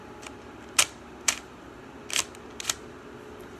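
Plastic 3x3 puzzle cube having its layers turned by hand, each turn giving a sharp plastic click. There are about six clicks at uneven spacing, the loudest about a second in.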